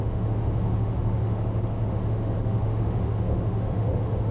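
Steady drone of a semi truck's diesel engine and road noise heard inside the cab while driving, with a strong low hum.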